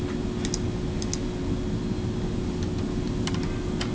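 A few scattered clicks from a computer mouse and keyboard, a pair about a second in and another near the end, over a steady low electrical hum with a faint steady tone.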